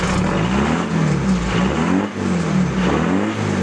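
Vehicle engine revving, its pitch rising and falling several times in quick succession.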